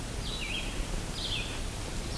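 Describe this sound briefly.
Birds chirping in woodland.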